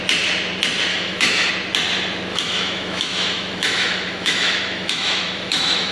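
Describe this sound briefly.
Steel hand hammer striking the hydraulic cylinder mount of a John Deere 650H dozer.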